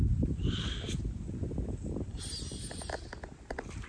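Low wind rumble on the microphone with faint rustling and light ticks, fading away over a few seconds.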